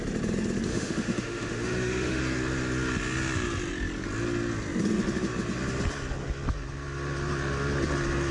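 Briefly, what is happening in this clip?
Yamaha YZ250 two-stroke dirt bike engine being ridden off-road, revving up and down with the throttle.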